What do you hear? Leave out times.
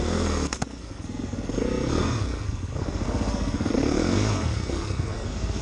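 Dirt bike engine idling.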